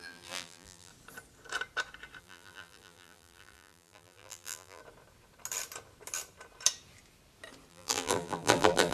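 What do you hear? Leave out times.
Metal clinks and knocks of tools and bolts being handled at a motor mount.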